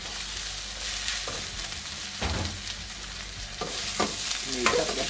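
Chopped kottu roti with vegetables, chicken and cheese sizzling in a pan while a spatula stirs and tosses it, with a steady frying hiss and several scrapes and knocks of the spatula against the pan, most of them in the second half.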